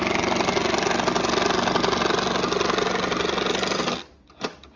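Cordless impact wrench with a socket on an extension running a bolt on the battery pack's metal module bracket, hammering with a fast steady rattle for about four seconds and then stopping abruptly. A single click follows just after.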